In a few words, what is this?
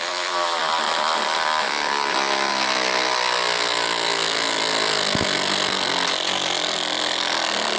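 cordless ratchet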